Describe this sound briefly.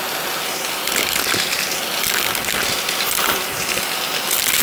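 Handheld vacuum cleaner running with a steady hiss and whine while it sucks up coins and flat glass gems from carpet: frequent clicks and rattles as pieces clatter into the nozzle.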